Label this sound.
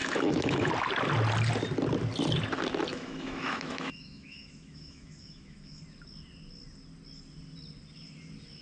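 kayak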